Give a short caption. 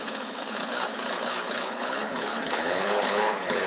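Small petrol engine, likely driving the lure-coursing machine that reels in the lure line, revving up and down over and over as the lure is pulled ahead of the running dogs.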